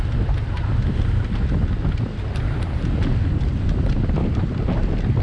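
Wind buffeting the microphone: a loud, steady low rumble, with faint scattered clicks over it.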